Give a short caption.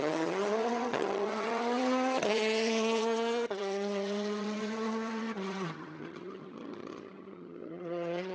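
Hyundai i20 WRC rally car's turbocharged 1.6-litre four-cylinder engine revving hard, its pitch swinging up and down and climbing through the gears with a sharp drop at each upshift.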